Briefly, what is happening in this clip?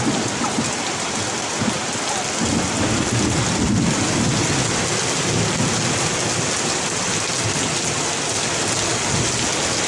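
Heavy downpour hissing steadily over the yard.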